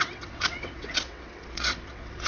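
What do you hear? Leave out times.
A person chewing crisp raw vegetables with the mouth close to the microphone.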